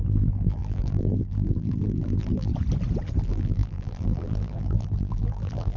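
Steady rush of river water close to the microphone, with many small splashes and a low rumble throughout.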